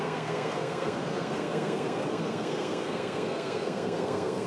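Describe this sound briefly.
Boeing 737-800's CFM56 turbofan engines running at taxi power: a steady jet roar and hiss that grows louder as the airliner swings round to line up for takeoff.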